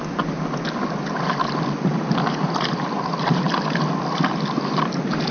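Spincast fishing reel being cranked, a faint steady whir with light clicking, stopping about four and a half seconds in as a hooked bluegill is brought to the surface.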